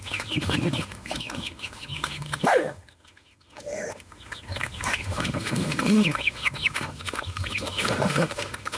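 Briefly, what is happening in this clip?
Several dogs lapping and slurping thin, soupy food from a shared basin, with steady wet chewing and licking. Four short, louder sharp sounds stand out over it.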